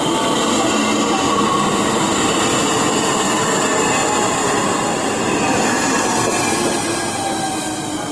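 Electric multiple-unit train running past a station platform: a rumble of wheels on the rails under a whine of several steady tones that dips slightly in pitch and fades near the end. There is one sharp click about two-thirds of the way through.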